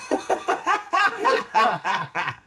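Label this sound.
laughter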